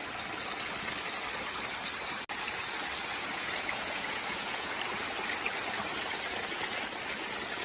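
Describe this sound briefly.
Mountain-fed stream flowing steadily, a constant even noise of running water.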